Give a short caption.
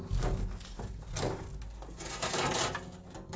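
Handling noises of a microwave oven being reached over and groped behind for its power cable: scattered knocks, clicks and rustling.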